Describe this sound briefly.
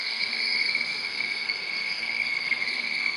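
Indian Railways LHB passenger coaches rolling slowly past.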